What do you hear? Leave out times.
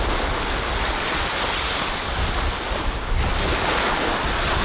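Small ocean waves breaking and washing up on a sandy beach.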